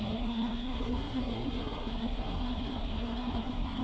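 Radio-controlled model truck driving along, giving a steady, even-pitched hum over a rough rumbling noise.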